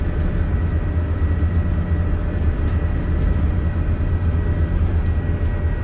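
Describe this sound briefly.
Mercedes-Benz OC500LE CNG bus engine and drivetrain running: a steady low drone with several whining tones above it.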